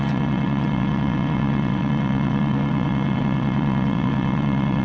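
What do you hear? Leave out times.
A vehicle engine idling steadily at an even pitch.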